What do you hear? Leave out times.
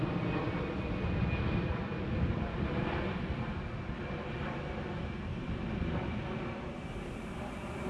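Siemens Class 707 electric multiple unit running into a platform and slowing.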